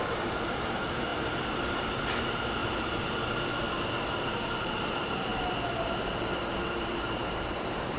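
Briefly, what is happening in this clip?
Electric subway train at an underground station platform.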